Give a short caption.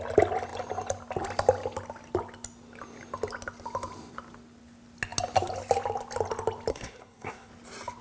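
Thick melted petroleum-jelly lure poured slowly from a small saucepan into glass jars, dripping and scraped along with a stick, with light taps against the glass. It comes in two spells.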